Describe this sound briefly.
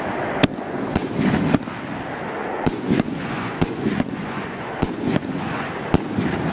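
A 36-shot, 45 mm consumer fireworks battery firing its finale.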